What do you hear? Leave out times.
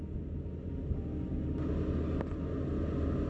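Speedboat engine running steadily at speed while towing a parasail, with a few sharp clicks.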